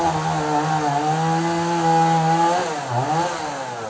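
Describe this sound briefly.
Two-stroke chainsaw running at high revs, its pitch dipping again and again as it bogs down in the birch wood.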